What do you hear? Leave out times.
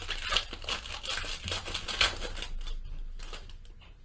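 Foil wrapper of a 2016 Topps Tier One baseball card pack being torn open and crinkled by hand.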